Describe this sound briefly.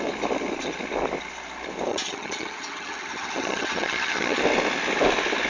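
DT-75ML crawler tractor's diesel engine running steadily under load as it pulls a hitch of three seed drills.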